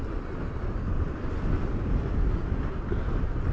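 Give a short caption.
A motorcycle riding along a road: wind rushing over the bike-mounted camera's microphone together with the engine running, a steady rumbling noise.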